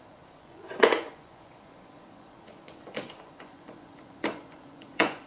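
Plastic grill retaining clips being pushed back into their holes along a Toyota IS300's grill: four sharp clicks, the first and loudest about a second in, the rest spread over the last three seconds.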